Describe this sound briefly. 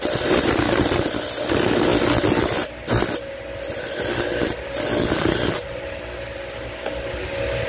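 Motor-driven grinding disc grinding a small steel blank held in pliers.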